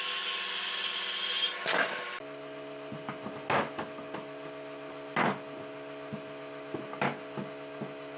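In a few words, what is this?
jointer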